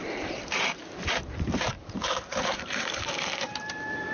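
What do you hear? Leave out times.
Fillet knife cutting a cod fillet away from the frame on a wooden table: a series of short crunching, scraping strokes as the blade works along the rib bones.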